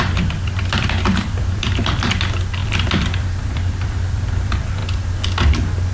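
Computer keyboard typing: a quick run of keystrokes for about four seconds, then a few scattered clicks, over a steady low hum.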